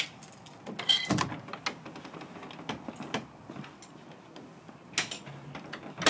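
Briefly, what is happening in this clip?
Keys jingling and clicking in a door lock as a front door is unlocked and opened.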